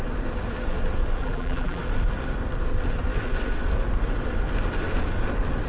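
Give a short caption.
Loud wind rushing over the microphone with road noise, riding an electric unicycle at speed, and a thin steady whine running under it.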